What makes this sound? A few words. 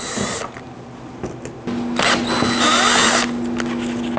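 cordless drill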